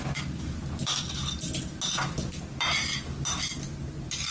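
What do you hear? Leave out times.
Metal kitchen scissors snipping kimchi in a ceramic bowl.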